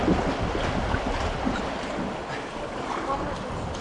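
Wind buffeting the microphone over the steady rush of river water around an inflatable raft, with faint voices.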